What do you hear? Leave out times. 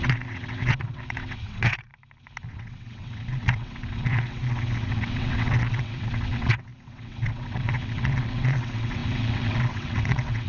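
Bass boat's Mercury outboard motor running at speed, a steady drone, over heavy wind rumble on the microphone as the boat crosses choppy water. The sound drops away briefly several times.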